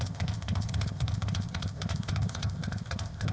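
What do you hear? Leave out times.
2005 Big Dog chopper's carbureted 117 cubic inch S&S V-twin idling steadily through its Paul Yaffe 2-into-1 SuperTrapp exhaust, a rapid, even run of exhaust pulses.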